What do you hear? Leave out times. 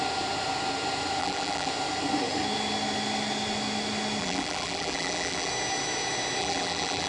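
A Creality CR-10 3D printer at work: the fans give a steady hiss, and the stepper motors make several steady whining tones that shift in pitch now and then.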